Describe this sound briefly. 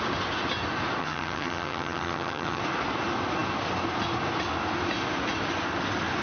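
Freight train of tank cars rolling steadily past at close range, wheels clicking over the rail joints under a continuous rolling noise.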